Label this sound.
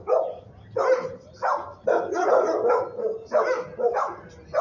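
dog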